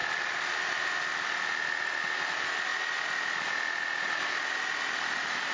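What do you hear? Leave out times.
Bosch reciprocating saw with a pruning blade cutting through a log, its motor running loud and steady at full speed.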